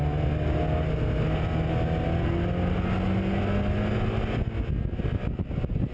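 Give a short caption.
Mazda MX-5 race car's four-cylinder engine, heard onboard at racing speed.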